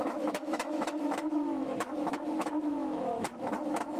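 Nissan GT-R's twin-turbo V6 held at high revs with a steady, slightly wavering note, punctuated by sharp exhaust pops and bangs at about four a second.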